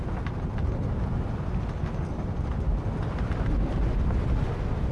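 Wind buffeting the microphone over the steady rush of water along the hull of a sailing yacht under sail in a good breeze.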